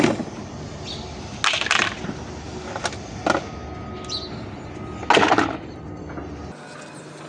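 Hard plastic parts of a children's ride-on toy car's seat knocking and clattering as they are handled and pulled loose: several sharp knocks, the loudest cluster about five seconds in.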